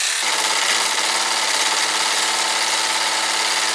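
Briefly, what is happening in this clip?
Farm tractor engine running, heard sped up: a steady, high, thin whir with no low rumble.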